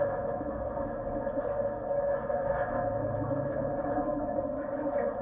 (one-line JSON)
{"title": "Friedelstr., Neukölln, Berlin - wastewater flow in tube", "date": "2014-08-24 13:55:00", "description": "Friedelstr. Berlin, ongoing construction site, iron wastewater tubes temporarily moved over ground, flow recorded with DIY contact mics.", "latitude": "52.49", "longitude": "13.43", "altitude": "43", "timezone": "Europe/Berlin"}